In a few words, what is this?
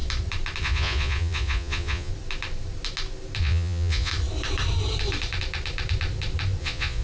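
remote control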